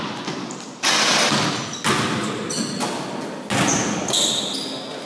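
Basketball bouncing on a gym floor, about six separate bounces, each echoing through the hall, with sneakers squeaking in between.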